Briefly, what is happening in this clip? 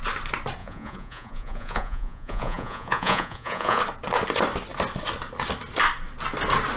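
A cardboard box of Upper Deck Series 2 hockey cards being torn open and its foil card packs handled: tearing and crinkling in irregular bursts, with sharp knocks as the packs are set down.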